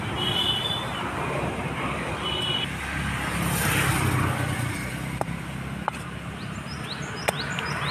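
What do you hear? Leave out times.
Steady traffic and street noise, with a few sharp knocks of a heavy knife chopping chicken on a wooden block.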